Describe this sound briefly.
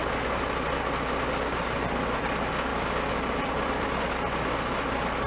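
Oilfield bed truck's diesel engine running steadily under load, driving the winch that hauls a stuck cement bulker.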